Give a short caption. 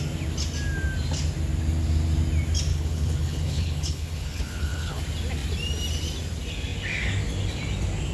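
Several birds calling in an aviary: short chirps and squawks scattered throughout.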